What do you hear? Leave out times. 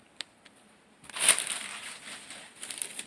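Wrapping paper being torn off a present and crumpled.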